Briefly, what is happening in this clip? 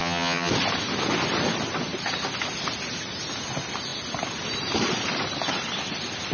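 Steady high-pitched drone of forest insects, with faint scattered knocks and rustles of handling or footsteps.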